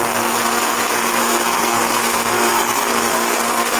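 Steady, even hiss with a low hum underneath, unchanging and with no distinct events.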